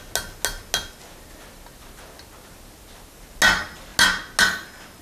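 Hand hammer striking a red-hot steel bar over an anvil horn, bending it into a hook: four light, quick taps in the first second, a pause, then three heavier ringing blows a little after halfway.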